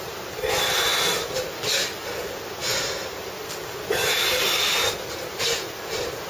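A man breathing hard as he grips a pull-up bar: two long forceful exhalations about three and a half seconds apart, each followed by a short sharp sound.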